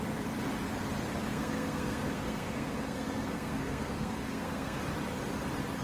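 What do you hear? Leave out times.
Horizontal hydraulic baler running.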